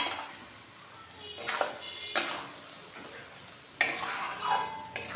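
Spatula scraping and clanking against a large metal kadai as spiced, marinated meat is stirred and fried (the kosha stage), about five strokes over a low sizzle.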